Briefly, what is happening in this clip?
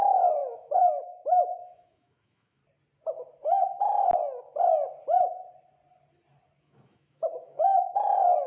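Spotted dove cooing.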